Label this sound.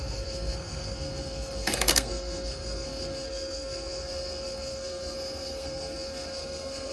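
power tool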